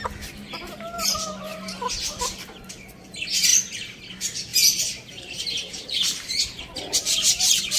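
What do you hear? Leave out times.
Small birds chirping.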